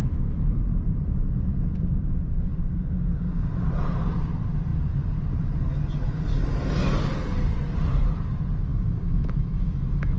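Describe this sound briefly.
Steady low road and engine rumble of a car driving on a city street, heard from inside the car. About six brief swells of noise come as other vehicles pass.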